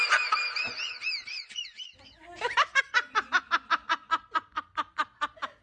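Laughter: high, wavy giggling for about the first two seconds, then after a short pause a rapid run of evenly spaced 'ha-ha' pulses, about five a second.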